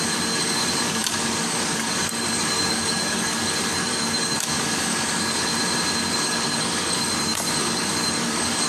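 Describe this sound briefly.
Steady, loud machinery drone with constant high-pitched whines, as from running machines and cooling fans. A few faint clicks and taps rise above it.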